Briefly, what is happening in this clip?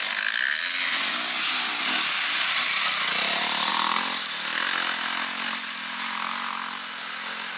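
Off-road dirt bike engines revving up and down as several bikes ride past one after another. Each pass swells and fades.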